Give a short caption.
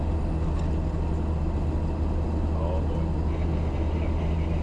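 MAN 4x4 truck's diesel engine running steadily on the road, a constant low drone with tyre and road noise.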